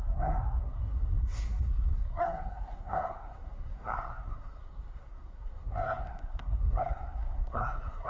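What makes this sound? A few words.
dog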